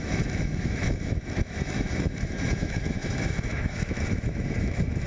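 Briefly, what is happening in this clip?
Suzuki GSF600 Bandit's inline-four engine running steadily while riding along, heard through wind and road noise buffeting the bike-mounted microphone.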